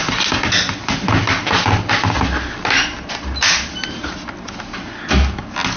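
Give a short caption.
Plastic back cover of a Samsung Galaxy Tab A (SM-T580) being pressed onto the tablet around its edges.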